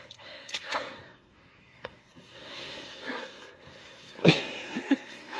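Breathy laughter and the rustle of hands being rubbed on a cotton hoodie, with a louder burst about four and a half seconds in.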